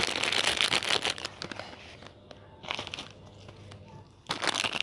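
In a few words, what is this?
plastic packaging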